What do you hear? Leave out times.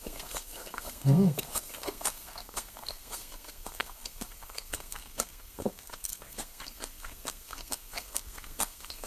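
A person eating okonomiyaki close to a clip-on microphone.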